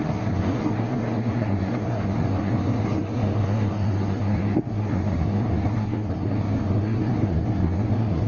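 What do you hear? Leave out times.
Steady road noise inside a car cruising at highway speed: a continuous low drone from tyres and engine with a hiss over it.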